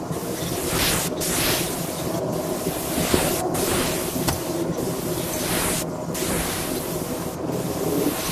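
Spray gun hissing as it lays a coat of shellac over a stained wooden dresser top, the spray cutting off briefly about once a second between passes.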